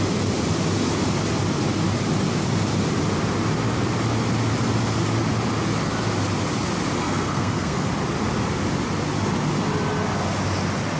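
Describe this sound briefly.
Steady rush of road traffic, a continuous blend of passing cars.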